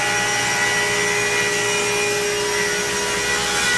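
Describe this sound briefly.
Thickness planer running.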